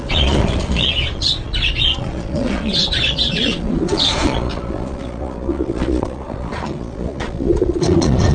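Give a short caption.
Domestic pigeons cooing and flapping their wings, with small cage birds chirping in short repeated trills.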